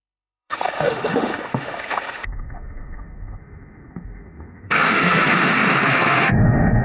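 Quicklime from burnt shells being slaked and stirred into lime putty: after about a second of silence, wet clicks and squelches of the thick slurry. A loud stretch of hiss follows, then a loud low churning as the grey slurry is mixed and splashes.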